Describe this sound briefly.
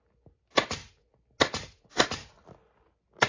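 Pneumatic upholstery staple gun firing staples through vinyl and foam into an ATV seat's plastic frame.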